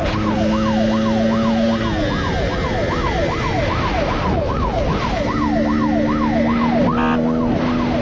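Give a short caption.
Police siren yelping in rapid up-and-down sweeps, behind a dirt bike's engine running at speed.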